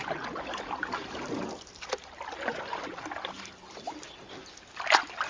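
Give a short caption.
Canoe paddles dipping and splashing in water in an irregular rhythm, with water running past the hull.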